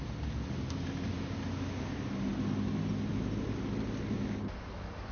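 Steady low drone of a car's engine and road noise heard from inside the moving car's cabin, cutting off abruptly about four and a half seconds in.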